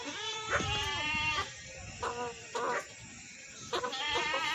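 Young goats bleating: several high-pitched bleats, the first and last drawn out, with a few short ones between.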